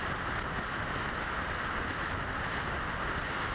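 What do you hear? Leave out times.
Steady road and wind noise of a vehicle travelling at highway speed on the interstate.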